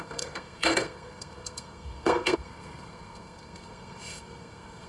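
Handling noise from a RØDE on-camera shotgun microphone and its plastic mount being picked up and turned in the hands on a wooden desk: two sharp knocks, about one and two seconds in, and a few lighter clicks.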